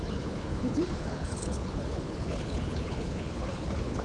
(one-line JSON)
{"title": "Park near Monastery, Dzerginsk", "date": "2011-05-22 15:30:00", "description": "Dzerginsk, park near monastery", "latitude": "55.62", "longitude": "37.84", "altitude": "128", "timezone": "Europe/Moscow"}